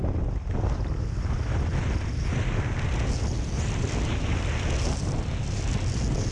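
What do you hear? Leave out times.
Wind buffeting a skier's camera microphone during a downhill run, a steady loud rumble.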